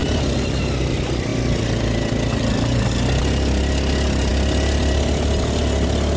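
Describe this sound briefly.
Linhai ATV engine running as the quad is ridden along a gravel track.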